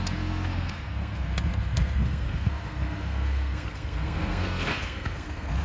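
Steady low rumble of a car driving, heard from inside the cabin, with a few light ticks.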